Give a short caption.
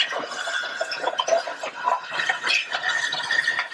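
Steam-hauled train of LNER A3 Flying Scotsman with its carriages running past: a steady stream of clicks and rattles from wheels on the rails, with squealing tones over them.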